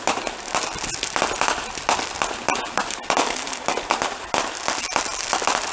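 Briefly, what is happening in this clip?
Fireworks display.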